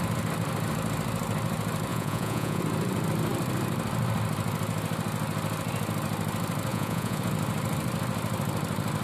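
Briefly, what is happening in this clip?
7 hp gasoline engine of a water pump set running steadily, now that its cleaned carburetor has cured a no-start.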